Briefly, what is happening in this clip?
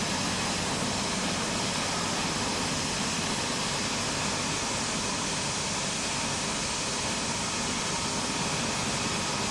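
Rescue helicopter running on the ground before lift-off, its rotor turning: a steady turbine whine over the rush of the rotor, unchanging throughout.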